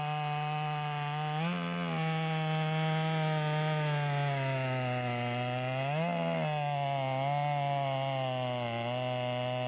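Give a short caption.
Poulan Pro 655 boost-port two-stroke chainsaw cutting through a large log at full throttle.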